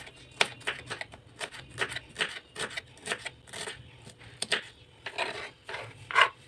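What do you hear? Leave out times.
Kitchen knife slicing an onion into long slices on a wooden cutting board.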